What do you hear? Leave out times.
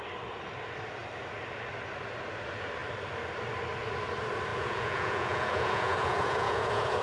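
Three ET22 six-axle electric freight locomotives coupled together and running light, with no wagons, approach and pass: electric motor hum and wheels on the rails.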